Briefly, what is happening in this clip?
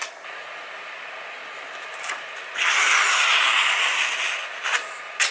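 A freshly sharpened kitchen knife slicing through a sheet of catalogue paper in a paper-cutting sharpness test.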